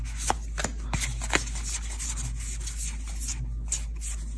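Magic: The Gathering trading cards being flipped and slid through the hands. There are four sharp card snaps in the first second and a half, then softer rustling of card on card.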